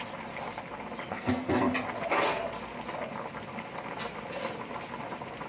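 A pot of curry boiling hard on a gas burner, a steady bubbling with a sharp knock about two seconds in.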